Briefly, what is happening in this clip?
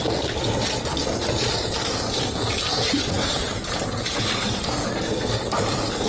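Cow being milked by hand: milk squirting from the teats in quick repeated jets into a metal pail already holding foamy milk.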